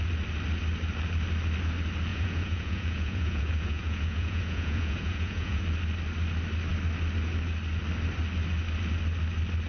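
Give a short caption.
Helicopter in flight: its rotor and engine give a steady, loud low throb with a rushing hiss above it.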